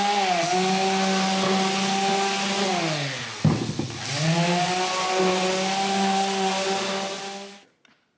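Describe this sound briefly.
Electric random orbit sander sanding the fresh-cut edges of softwood table frames, running in stretches with short breaks between, its motor pitch rising and falling with each pass.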